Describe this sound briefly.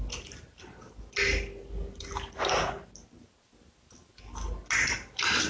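Close-miked wet chewing of a mouthful of rice and curry eaten by hand.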